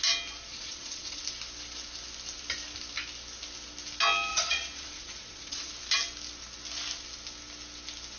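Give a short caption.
Cauliflower fritters frying in oil in a skillet, a steady sizzle throughout. A metal utensil clicks and scrapes against the pan about a dozen times as the fritters are worked.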